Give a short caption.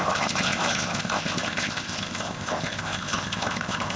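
Blended grape juice trickling and dripping through a cloth and plastic sieve into a stainless steel bowl as the wet pulp is squeezed by hand, over a steady low hum.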